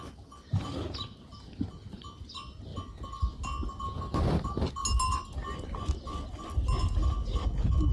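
Goats bleating now and then.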